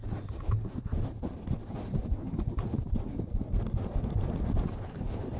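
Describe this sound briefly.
Black foam rubbed and scratched against a microphone's mesh grille, close to the mic: a steady run of scraping and crackling over a low handling rumble.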